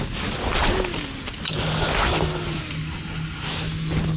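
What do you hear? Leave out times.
Clicks and knocks of rod and tackle being handled in a kayak.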